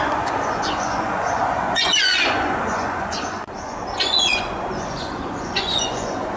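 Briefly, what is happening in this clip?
Young gulls calling.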